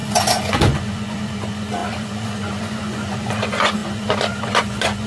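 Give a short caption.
Cardboard shipping box being handled and moved on a table.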